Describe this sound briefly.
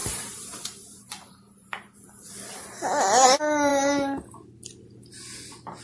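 A toddler making wordless babbling vocal sounds with gliding pitch.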